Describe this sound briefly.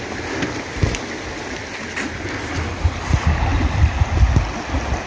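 Shallow river flowing over stones: a steady rushing hiss of water, with intermittent low rumbles and a few faint clicks.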